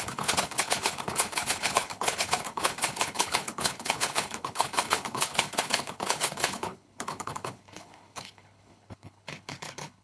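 Hermes 3000 manual typewriter being typed on quickly: a rapid, even run of keystrokes as the type bars strike the platen. It lasts about seven and a half seconds, then thins to a few scattered strikes and clicks.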